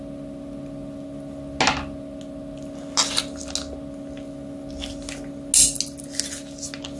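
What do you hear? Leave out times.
Scissors snip the tip off a plastic piping bag.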